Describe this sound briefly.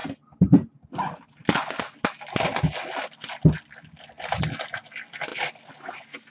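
Plastic shrink wrap crinkling and tearing as a sealed trading card box is unwrapped by hand, with a few knocks of the box on the desk.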